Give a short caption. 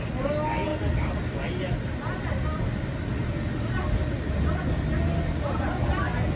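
Peak Tram funicular car running along its track, a steady low rumble heard from inside the cabin, with people talking over it.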